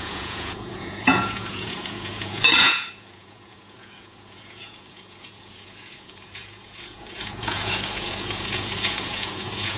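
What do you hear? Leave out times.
Rice and chicken frying in pans on a gas stove, a steady sizzle, with a spatula scraping and clattering in a nonstick pan as beaten egg is stirred into fried rice.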